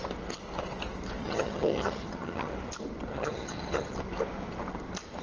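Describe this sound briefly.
Close-miked eating: noodles slurped and chewed, with a string of short wet clicks and smacks from mouths and chopsticks, over a steady low hum.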